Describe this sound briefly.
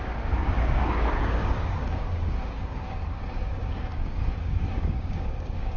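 Wind rumble on a handlebar-mounted camera and tyre noise from a road bike riding along a road.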